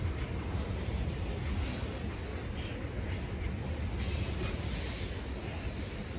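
Loaded railroad tank cars of a freight train rolling past close by: a steady low rumble of steel wheels on rail, with a wheel clack about once a second as trucks cross rail joints.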